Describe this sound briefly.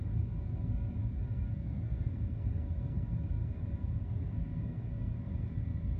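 Cabin sound of a Boeing 737-800 at takeoff power, heard from a window seat over the wing: a steady deep rumble from its CFM56-7B engines with a set of steady whining fan tones above it, as the jet finishes its takeoff roll and climbs out.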